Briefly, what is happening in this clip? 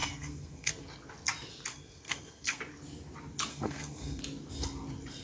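Close-up mouth sounds of a person chewing a mouthful of noodles.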